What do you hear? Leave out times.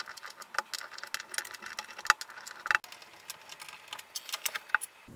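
A hobby knife and file cutting a rectangular hole in a plastic enclosure panel.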